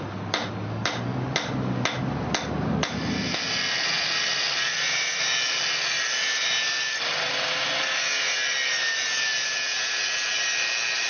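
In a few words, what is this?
angle grinder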